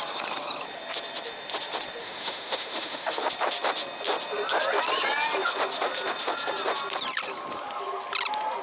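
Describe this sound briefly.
Shielded metal arc (stick) welding on a steel pipe.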